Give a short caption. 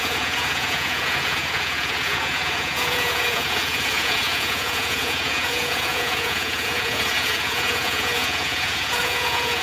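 Homemade band sawmill running, its blade ripping acacia boards into planks, making a steady, unbroken machine noise.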